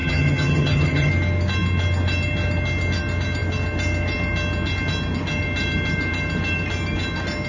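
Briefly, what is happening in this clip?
Ringling Bros. and Barnum & Bailey circus train's silver passenger cars rolling steadily past a grade crossing.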